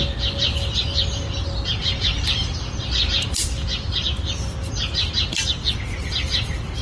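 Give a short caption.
Small birds chirping steadily in the background, with a few sharp plastic clicks and a brief rattle as the plastic applicator and straw are handled and fitted onto a can of spray foam. A faint hum slowly falls in pitch underneath.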